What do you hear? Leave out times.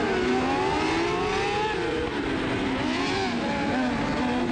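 Onboard sound of a small dirt-track race car's engine at racing speed.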